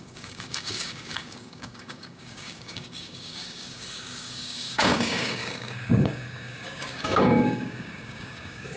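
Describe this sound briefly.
Close-up kitchen prep sounds: scattered knocks and clicks of ingredients and utensils handled on a wooden cutting board, and garlic being peeled.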